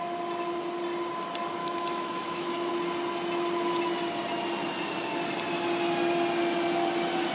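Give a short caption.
Newag Impuls 2 electric multiple unit pulling into a station, growing louder as it approaches. Its electric traction drive whines in several tones that slide down in pitch as it brakes to a stop.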